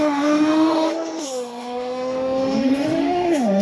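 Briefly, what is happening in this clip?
Sports cars accelerating hard away one after another, engines revving up through the gears so that the pitch climbs and drops at each shift; one of them is a Ford Mustang. After an abrupt break, another car's engine runs with a steadier, lower note.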